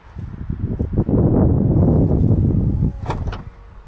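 Powered tailgate of a Škoda Karoq closing after its close button is pressed: a loud, noisy stretch for about three seconds, then a few sharp clicks as it latches shut.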